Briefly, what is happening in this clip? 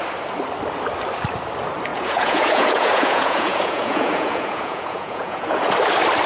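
Sea waves breaking on the shore.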